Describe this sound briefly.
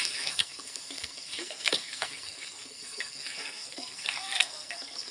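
Muddy water sloshing and splashing as a man wades waist-deep and jabs a stick into the water, with a few sharp splashes.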